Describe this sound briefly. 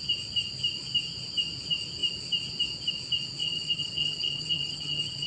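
Chirping insects.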